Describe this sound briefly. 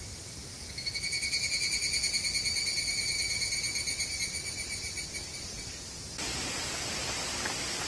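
Steady rushing of falling water.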